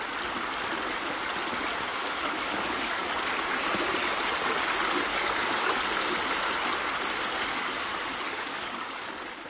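Steady rush of running water, growing slightly louder toward the middle and fading out near the end.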